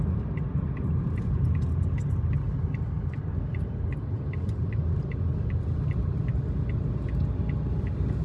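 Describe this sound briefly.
Car cabin road noise.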